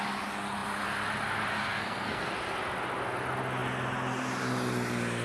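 Cars driving at speed on a race track. First a car goes by with engine and tyre noise that trails off. From about halfway, another car's engine grows louder as it approaches, its note climbing slightly under acceleration.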